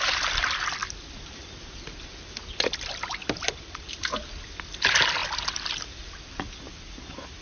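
Water poured into plastic bowls in two short splashing bursts, with light knocks and clicks from handling the plastic bowls between them.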